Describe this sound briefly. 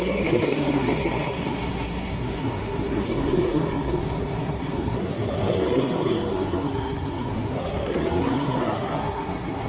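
Electric street tram running on rails: a steady rumble of wheels with a motor whine that slowly rises in pitch.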